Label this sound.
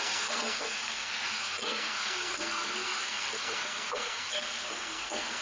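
frying food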